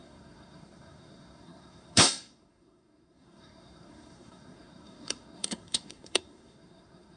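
Hatsan AT44-10 PCP air rifle firing a single shot, a sharp report about two seconds in. About three seconds later come five short, quick clicks.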